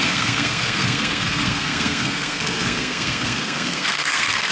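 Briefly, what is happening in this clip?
N-gauge model trains (KiHa 181 series and 223-2000 series) running on layout track: a steady rolling hiss of wheels on rails and motors, with a faint humming tone underneath.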